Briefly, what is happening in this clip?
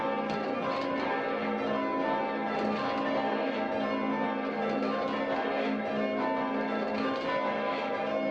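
A ring of church bells (tenor 8-3-3 cwt) being rung down in peal: the bells strike one after another in continuous, steady rounds as they are lowered together, heard from the ringing chamber below.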